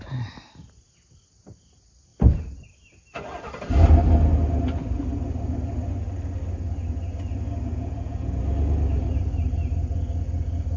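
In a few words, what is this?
truck engine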